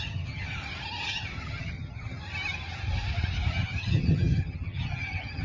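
A large flock of cockatoos screeching, many harsh calls overlapping. A low rumble rises over the calls about three seconds in and fades out about two seconds later.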